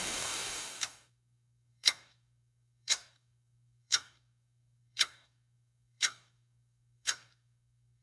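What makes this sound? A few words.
clock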